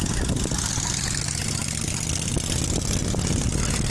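Road vehicle engines running in slow street traffic, with cars and a motorcycle passing or idling as a steady low rumble.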